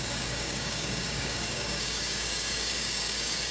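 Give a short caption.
Fibre laser milling cast aluminium.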